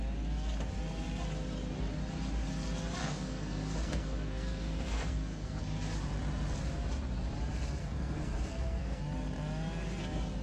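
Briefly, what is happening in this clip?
New Holland Kobelco E 50.2 mini excavator's diesel engine running steadily under load, its hydraulics whining with a pitch that wavers up and down as the boom and bucket move. Scattered short knocks and scrapes as the bucket digs wet silt out of the ditch.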